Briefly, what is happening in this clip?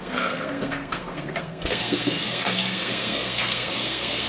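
Bathroom sink faucet running, water splashing over hands being washed under the stream.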